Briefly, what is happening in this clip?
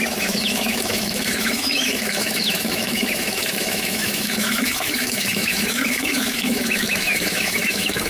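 Running water splashing steadily.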